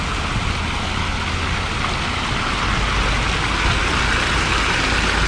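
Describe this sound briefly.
Small public fountain splashing steadily, water from its jets and spouts falling into a shallow stone basin, with a low rumble underneath.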